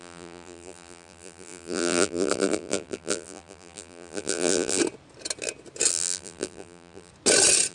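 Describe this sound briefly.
Metal clinking and scraping as a stainless steel camping pot is handled.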